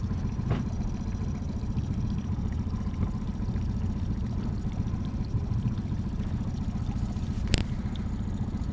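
Mercury four-stroke outboard kicker motor running steadily at low trolling speed, with one sharp click near the end.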